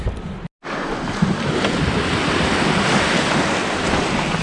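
Wind on the microphone and sea rushing past the hull of a sailboat under way: a steady, even rush that starts after a short cut to silence just under a second in.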